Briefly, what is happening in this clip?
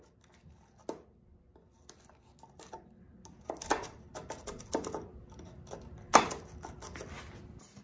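Hand chisel work in pine.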